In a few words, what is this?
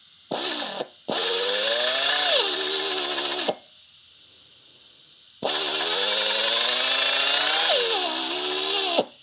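drill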